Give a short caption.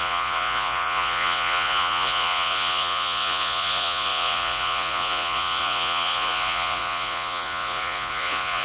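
WPL B16 6x6 RC truck's electric motor and gearbox whining steadily as it drives through muddy water.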